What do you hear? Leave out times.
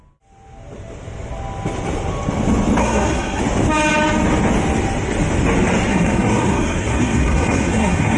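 KRL commuter electric train passing close by.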